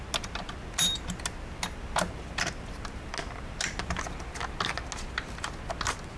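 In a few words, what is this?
screwdriver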